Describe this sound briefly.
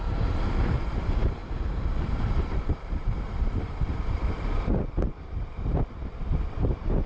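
Wind rushing over the microphone of a motorcycle at road speed, with the running of the BMW R1150RT's boxer twin engine and tyre noise underneath. Wind hits the microphone in short gusts throughout.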